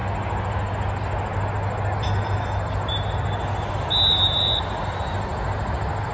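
Steady outdoor background noise across a sports field, with a low rumble that sounds like wind on the microphone. A faint, thin, high whistle-like tone comes in a few times near the middle, clearest for about half a second around three and a half seconds in.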